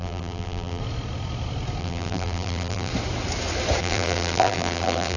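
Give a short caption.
Heavy diesel earthmoving machinery at work.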